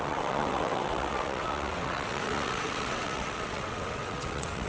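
Steady outdoor background noise, heaviest in the low end, with no distinct knocks or clicks standing out.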